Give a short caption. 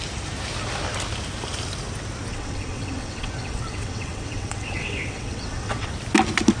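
Rustling and handling noises from a person moving through thick leafy pond-side plants.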